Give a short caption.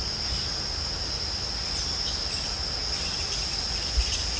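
Outdoor background: a steady high-pitched whine over a low rumble.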